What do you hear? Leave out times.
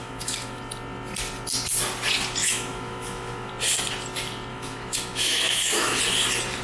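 Mud crab shell being cracked and picked apart by hand: sharp cracks and clicks at irregular intervals.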